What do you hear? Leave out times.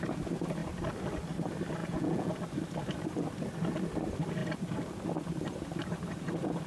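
Wind rushing steadily on the microphone.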